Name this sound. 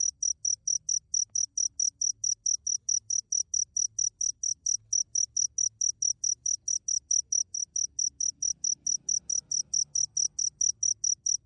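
cricket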